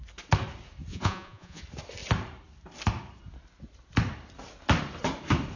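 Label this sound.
basketball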